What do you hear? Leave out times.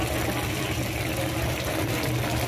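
Coconut milk at a boil in a pot of crabs and vegetables, bubbling steadily.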